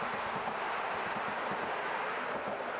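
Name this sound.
train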